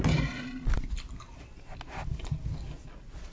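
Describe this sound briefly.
Close chewing and biting of green grapes coated in Argo cornstarch, with scattered crunches and mouth clicks.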